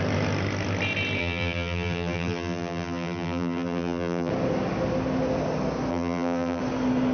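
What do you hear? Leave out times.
Motor vehicle engines running, their pitch and loudness rising and falling as traffic passes.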